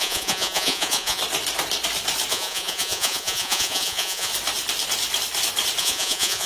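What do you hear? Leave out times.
Metal cocktail shaker shaken hard, a fast, steady, loud rattle, as an egg-white cocktail is shaken.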